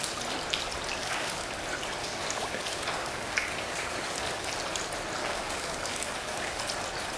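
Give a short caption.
Steady rain: an even hiss with scattered small drop ticks.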